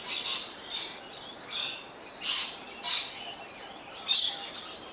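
Birds chirping: a string of about six short, high calls spread over five seconds, with the loudest ones about two and a half, three and four and a half seconds in.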